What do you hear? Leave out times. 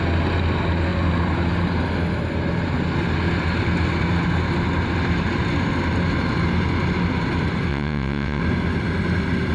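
Kubota crawler combine harvester cutting rice. Its diesel engine and its cutting and threshing machinery run together as one loud, steady drone with a low hum.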